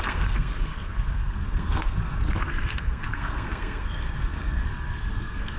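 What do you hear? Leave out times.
River sounds heard from a canoe.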